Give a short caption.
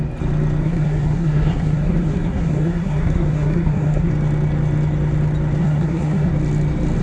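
Semi truck's diesel engine running with a steady low hum.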